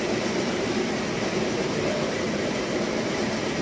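A steady rushing noise, even throughout, with no distinct knocks, clicks or slurps standing out.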